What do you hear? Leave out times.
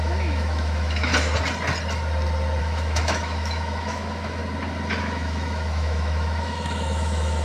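Hitachi hydraulic excavator's diesel engine running steadily with a steady whine as the bucket digs out tree roots.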